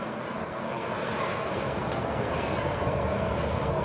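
Freight train's container wagons rolling past, a steady rumble of wheels on rail that grows a little louder. Faint high wheel squeals come and go around the middle.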